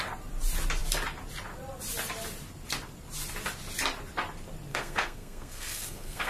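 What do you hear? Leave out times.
Sheets of printed paper rustling as pages are flipped and leafed through: a run of short, irregular swishes.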